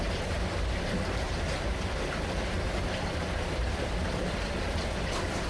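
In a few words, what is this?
rain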